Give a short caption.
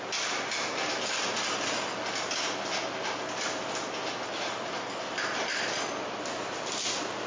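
Steel bolts and washers clinking and knocking against each other and the flange as they are handled by hand, the washer being replaced between boltings. Irregular light metallic clinks.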